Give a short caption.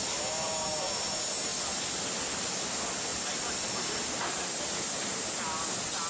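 Steady, loud roar of foundry machinery around a stainless-steel melting furnace, unchanging throughout, with faint distant voices under it.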